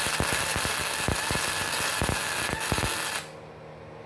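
MIG welding arc on steel, 0.8 mm solid wire under CO2 shielding gas, crackling and hissing steadily with irregular sharp pops of spatter. The arc cuts off suddenly about three seconds in.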